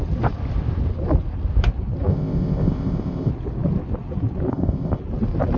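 Sea wind buffeting the microphone, a steady low rumble, with a few faint clicks, the sharpest about one and a half seconds in.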